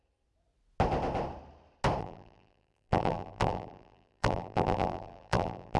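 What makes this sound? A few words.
rifle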